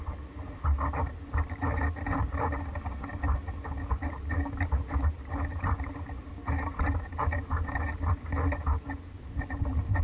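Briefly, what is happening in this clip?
Wind buffeting a GoPro's microphone as it hangs from a kite aerial photography rig: a gusting low rumble that swells and fades, with a fast crackling rattle over it.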